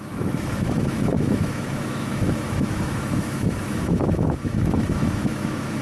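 Strong gusty wind buffeting the microphone in irregular rumbling gusts, as snow blows across a road in a winter storm.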